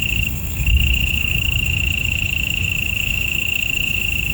Insects sounds, In the bamboo forest edge
Zoom H2n MS+XY